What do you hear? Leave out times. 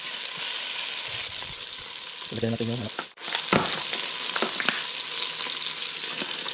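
Chicken pieces sizzling as they fry in a pot, with a spoon knocking and scraping against the pot as they are stirred.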